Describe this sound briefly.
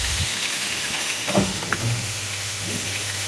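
Food sizzling steadily in hot dishes just out of a wood-fired oven.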